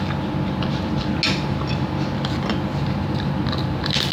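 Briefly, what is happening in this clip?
Someone eating chicken noodle soup: chewing and lip-smacking, with a few sharp, scattered clicks and smacks over a steady low hum.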